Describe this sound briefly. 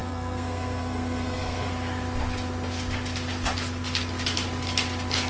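Pet rats moving about, making scattered faint, irregular clicks and scratches, over a steady low electrical hum.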